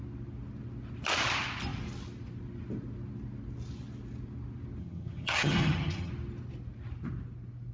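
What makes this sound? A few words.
baseball bat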